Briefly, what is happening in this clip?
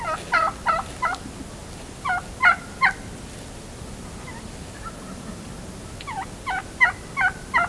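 Wild turkeys calling close by.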